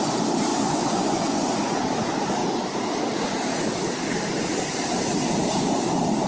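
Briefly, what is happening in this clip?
Ocean surf.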